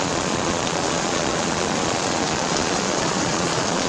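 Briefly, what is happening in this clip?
Heavy rain pouring steadily, a dense, even hiss of a downpour that does not let up.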